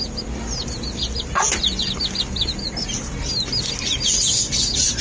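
Young chicks peeping steadily, a rapid run of short high chirps several times a second, with one louder, sharper call about one and a half seconds in.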